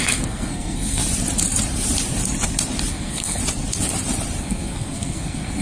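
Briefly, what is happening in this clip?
Wood-fire embers crackling, with irregular sharp pops and ticks, under corn cobs and eggplants roasting on the coals. A low steady rumble runs underneath.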